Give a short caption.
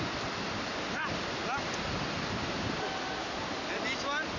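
Steady rushing of a fast mountain river, with short voice calls and shouts breaking in now and then.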